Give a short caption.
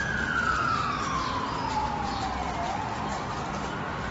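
Emergency vehicle siren wailing faintly.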